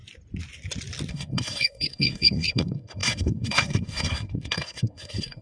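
Handheld pinpointer metal detector giving a quick run of five short, high beeps about one and a half seconds in, signalling metal close to its tip. Soil and stones crunch and scrape under handling throughout.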